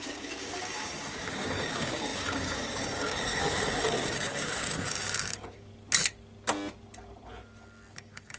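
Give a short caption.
Model steam locomotive's small electric motor whirring as it runs along the track with its wheels rolling on the rails, in three runs with two stops. Sharp clicks come during the stops.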